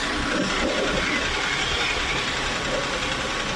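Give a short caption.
Pressure washer spraying water in repeated hissing bursts.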